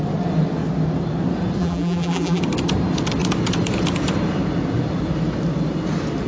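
Steady low hum of the ferry's machinery, with a rapid run of light clicks lasting about two seconds in the middle.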